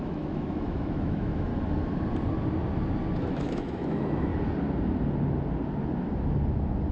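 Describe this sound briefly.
Steady low rumble of vehicle traffic, mixed with wind buffeting the microphone of a moving bicycle.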